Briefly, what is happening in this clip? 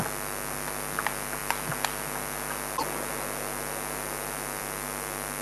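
Steady electrical mains hum with a buzzy stack of overtones, broken by a few scattered sharp clicks.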